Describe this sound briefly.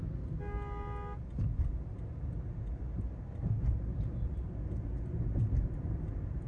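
Steady road and engine noise of a car being driven along a busy road, with two short vehicle horn honks.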